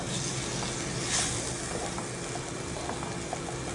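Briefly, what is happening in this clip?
Chopped tomatoes, onions and green chillies frying in oil in a pan, sizzling steadily, with a few light taps and scrapes of a wooden spatula.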